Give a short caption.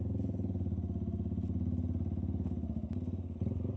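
Engine of a Cafe 150 motorcycle running as it is ridden.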